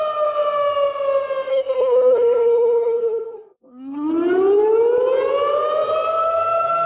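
Tornado warning siren sounding a steady wail. The pitch falls and fades until it nearly cuts out about three seconds in, then winds back up to full pitch and holds.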